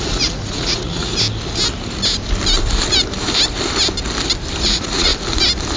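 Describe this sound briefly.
Metal detector coil sweeping back and forth over dry leaf litter and undergrowth, rustling and swishing in repeated strokes. Faint high chirps come through now and then.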